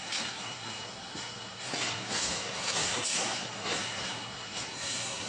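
Millat Express passenger coach rolling slowly out of the station, heard from its open doorway: a steady rumble of wheels on rail, with irregular knocks as the wheels cross rail joints and faint, brief high wheel squeals. A short ringing tone sounds right at the start.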